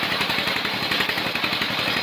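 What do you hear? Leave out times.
A sawmill's engine running steadily, with a fast, even rattle that holds the same pace.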